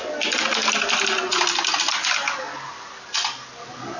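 Computer keyboard typing: two quick runs of keystrokes over the first two and a half seconds, then a single keystroke a little past three seconds.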